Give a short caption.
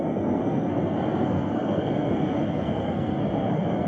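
Boeing 737's CFM56 turbofan engines at taxi power: a steady jet rumble with a faint high fan whine, slowly fading as the airliner taxis away.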